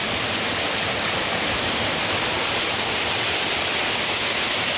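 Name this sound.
water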